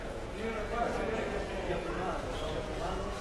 Soundscapes > Urban
Trieste Mercato Coperto
The walla of some elders having a lively discussion in the little cafeteria of the "Mercato Coperto", the covered market of Trieste, Italy, winter 2025. AB omni stereo, recorded with 2 x EM272 Micbooster microphones & Tascam FR-AV2
conversation, elders, group-talking, italia, italy, market, mercado, mercato-coperto, trieste, walla